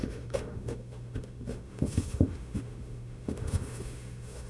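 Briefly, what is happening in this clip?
Laser-cut plywood model parts being pressed and worked into place by hand: irregular small wooden clicks and taps with scraping and rubbing between them, as a stiff piece is pushed down into its slot.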